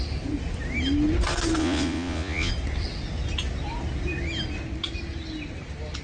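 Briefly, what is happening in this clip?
Doves cooing in several low, drawn-out coos, with small birds chirping in short up-and-down notes between them.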